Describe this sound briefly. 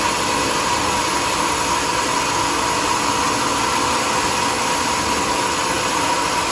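Homemade band sawmill running, its blade cutting lengthwise through a large teak log with a steady sawing noise.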